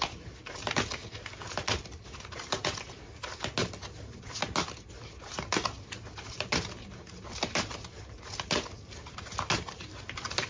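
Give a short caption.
A tarot deck shuffled by hand.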